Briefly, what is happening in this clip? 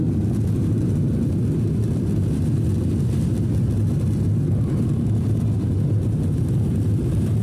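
Steady low rumble inside the cabin of a Boeing 737-800 taxiing, its CFM56 jet engines running at idle.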